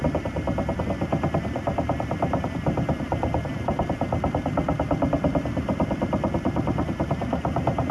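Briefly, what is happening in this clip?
Ashford e-Spinner electric spinning wheel running steadily, its motor and spinning flyer making a fast, even ticking rattle with a faint steady whine over it.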